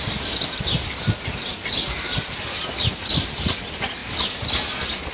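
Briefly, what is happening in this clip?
Small birds chirping and calling over and over, many short quick high notes.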